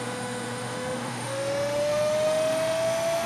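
Soniclean WhisperJet C2 canister vacuum running, its motor giving a steady, jet-like whine. The whine climbs in pitch about a second in and gets a little louder, then holds.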